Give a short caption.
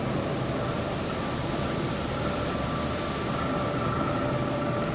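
Industrial machinery of an aluminium chip melting furnace line running: a loud, steady drone with a constant whine and hiss.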